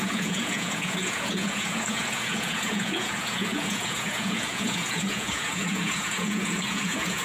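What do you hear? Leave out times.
Water gushing steadily in a large fish tank, with an uneven low gurgling that pulses on and off.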